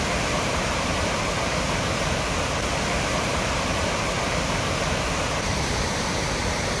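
Huka Falls on the Waikato River: a large volume of water rushing over the falls and churning through the pool below, a steady, unbroken rush with a deep rumble underneath.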